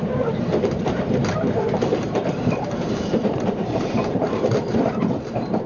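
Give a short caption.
JR Kyushu 787 series electric limited express train running at speed, heard from inside the passenger car: a steady rumble of wheels on rail with rapid clicks from the track.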